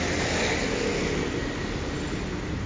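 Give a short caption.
Road traffic on a city street.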